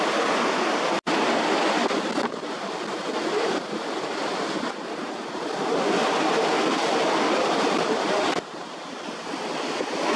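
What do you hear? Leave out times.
Wind on the microphone over rushing sea water: a steady noise that swells and fades, with abrupt changes at several points.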